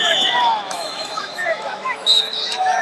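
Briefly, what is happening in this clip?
Rubber-soled wrestling shoes squeaking in many short chirps on the vinyl mat as the wrestlers scramble.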